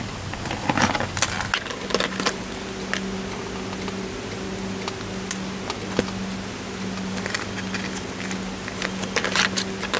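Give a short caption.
Round alphabet stickers peeled off a glossy sticker sheet and pressed onto a paper journal page: scattered small clicks, taps and crinkly rustles of the sheet and paper.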